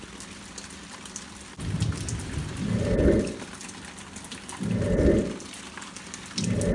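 Rain falling steadily, with three low rumbles of thunder, each a second or two long, starting about one and a half, four and a half and six and a half seconds in.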